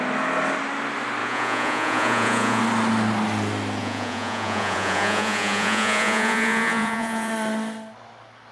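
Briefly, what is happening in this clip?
Race car engines revving hard and changing gear as cars drive up the course and pass close by. It comes in three separate takes.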